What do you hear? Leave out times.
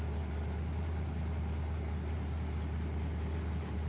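Small-block Chevy 355 V8 with a solid roller cam (585/600 lift) idling steadily, heard from over the open engine bay, exhausting through a 3-inch X-pipe and 40 Series Flowmaster mufflers.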